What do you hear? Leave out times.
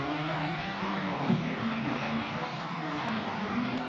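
Water welling up from the drilled top of a green fuchsite fountain stone and running down its sides, a steady trickling and splashing.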